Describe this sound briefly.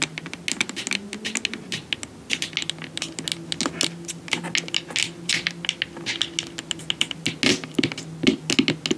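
Long fingernails tapping and scratching on a hard glossy plastic face mask: a quick, irregular patter of sharp clicks.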